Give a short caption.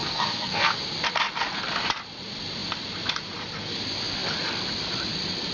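Ceramic gas burner running with a steady high hiss as its radiant face glows.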